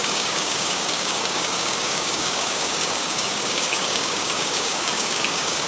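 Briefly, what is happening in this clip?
Steady rain: a dense, even hiss with faint ticks of single drops scattered through it.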